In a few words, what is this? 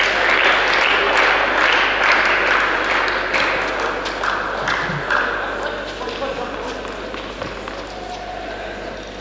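applause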